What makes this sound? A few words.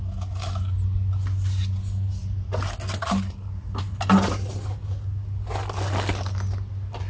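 plastic sack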